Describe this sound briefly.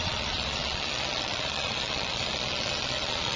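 Band sawmill running steadily, a continuous engine-and-blade hum with a constant low note.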